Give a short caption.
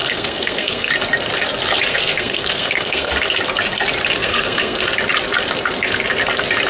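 Chicken lollipops deep-frying in hot oil.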